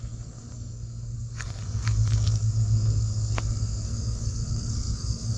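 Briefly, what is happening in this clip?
Loud chorus of insects, a steady high-pitched buzz.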